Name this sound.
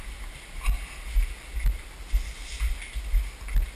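footsteps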